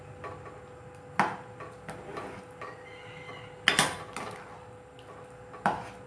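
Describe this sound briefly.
Metal spoon and ladle clinking and knocking against an aluminium pressure cooker pot while stirring rice and vegetables in water. The clinks are irregular, with a few louder knocks, over a steady faint hum.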